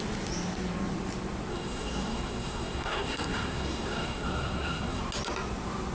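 A metal ladle stirring soup in an aluminium pot, with a few quick metal-on-metal clinks a little past five seconds in, over a faint steady low hum.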